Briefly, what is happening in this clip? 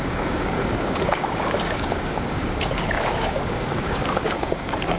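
Kayak paddling on calm water: scattered splashes and drips from the paddle over a steady background rush.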